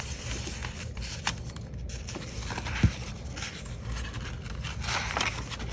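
Soft rustling and handling of paper and cardstock journal pages as they are turned, with a dull thump about three seconds in and a sharp tap near the end.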